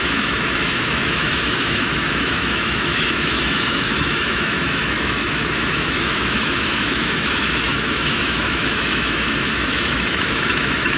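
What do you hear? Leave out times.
Cobbler's finishing machine running with an unbroken drone while the edge of a new Vibram rubber sole is held against its spinning wheel for fine finishing.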